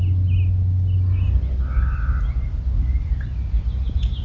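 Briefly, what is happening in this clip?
Birds chirping and singing in short phrases over a steady low rumble of wind on the microphone.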